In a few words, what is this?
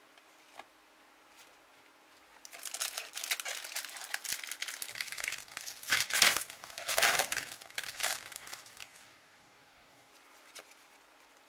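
foil wrapper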